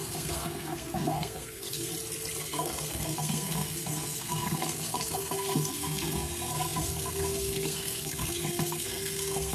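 Bathroom sink tap running steadily into the basin.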